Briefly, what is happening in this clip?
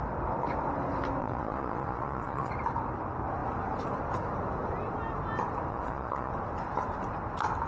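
Pickleball rally: paddles striking a hard plastic pickleball, heard as sharp pops at irregular intervals, some fainter than others.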